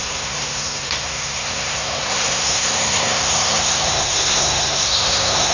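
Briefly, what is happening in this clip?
High-pressure hydrojetter (about 4,000 PSI, 12 gallons a minute) hissing as its nozzle sprays water through a drain pipe.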